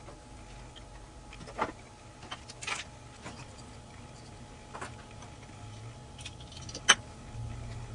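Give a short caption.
Plastic keys of a Roland PC-300 MIDI keyboard clicking and snapping as they are pried off one after another: scattered sharp clicks.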